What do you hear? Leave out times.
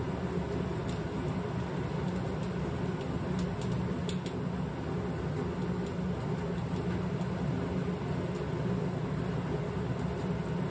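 Motor-driven grain mill running steadily as it crushes malted grain fed from the hopper, a continuous low mechanical drone.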